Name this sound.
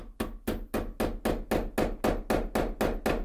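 hammer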